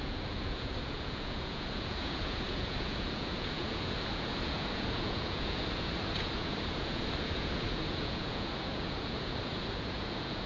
公舘村, Lüdao Township - Standing on the edge of the cave
Standing on the edge of the cave, Sound of the waves